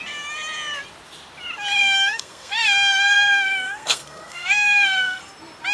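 Hungry street cats meowing loudly for food: about five long meows in a row, with a sharp click about three and a half seconds in.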